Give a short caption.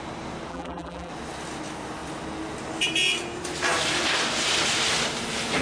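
Hydraulic excavator's diesel engine running under load as its bucket digs gravel out of a steel open-top gondola railcar, the rock scraping and rattling against the bucket and the car.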